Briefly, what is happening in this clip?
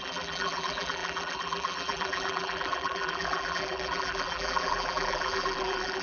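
Milling machine running a circular cutting blade through the brazed filler on a gear, cutting a new tooth: a steady machining whine made up of several tones.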